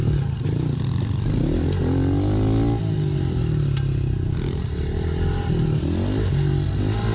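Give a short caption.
Dirt bike engine running hard over a rough trail, its revs rising and falling again and again as the throttle is worked.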